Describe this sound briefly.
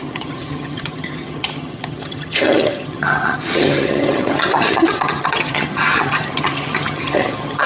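Cream squeezed out of a carton into a glass blender jar.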